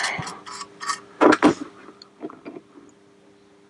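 A paintbrush stroking a weathering wash along the edge of a plastic model wagon body, a soft scratchy brushing, followed about one and a half seconds in by two quick light clicks and a few faint ticks of handling.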